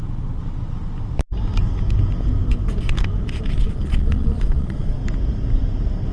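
Low, steady road rumble inside a moving car, with scattered sharp clicks and knocks. The sound cuts out for an instant about a second in.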